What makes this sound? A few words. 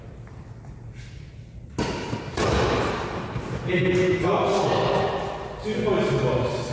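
badminton racket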